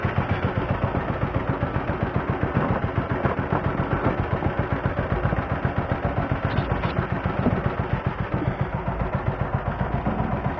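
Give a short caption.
Small outrigger fishing boat's (bangka's) engine running steadily at close range, with a fast, even beat of firing strokes.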